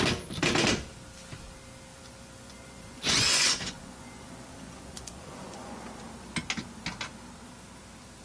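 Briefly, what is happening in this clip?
Cordless impact driver run in four short bursts, backing out the splash-guard screws under a car, with a fast hammering rattle in each burst; the third burst runs longest. Small clicks and taps of the screws and tool are heard between the bursts.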